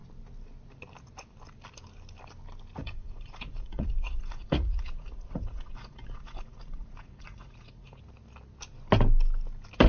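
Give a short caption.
Close-miked chewing and wet mouth sounds of eating chewy Korean rice cakes (tteokbokki) with melted cheese, with many small clicks.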